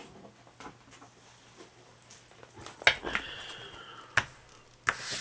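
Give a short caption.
Paper pages and a disc-bound planner being handled: rustling with several sharp clicks as the pages are pressed back onto the planner's plastic discs.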